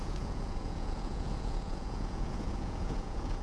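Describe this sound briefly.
Bajaj Dominar 400's single-cylinder engine running at steady highway cruising speed, under heavy wind rush on the microphone.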